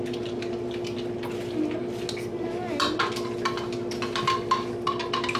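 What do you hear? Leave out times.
Plastic forks and a spoon tapping and scraping against plastic plates and a drink glass while food is eaten and a drink is stirred.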